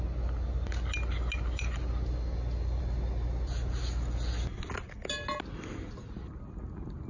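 A metal spoon clinking a few times against a ceramic bowl while spice rub is spooned onto raw steaks, after a slap of meat set down on a wooden cutting board at the very start. About five seconds in comes a quick run of ringing metallic clicks.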